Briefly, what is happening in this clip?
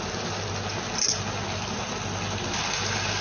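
Masala paste sizzling in a steel kadai as a spatula stirs and scrapes it, knocking against the pan again and again.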